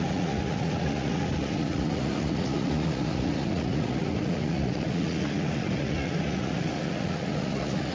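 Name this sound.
machine hum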